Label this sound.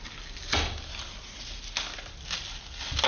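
tape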